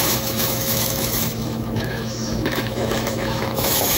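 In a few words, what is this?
plastic bag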